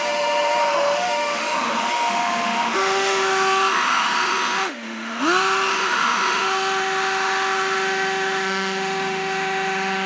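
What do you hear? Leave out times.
Makita EB5300TH four-stroke backpack leaf blower running at high throttle, a steady engine note with fan rush.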